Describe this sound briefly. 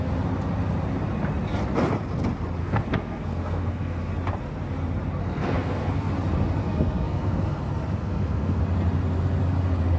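Large excavator's diesel engine running with a steady low drone.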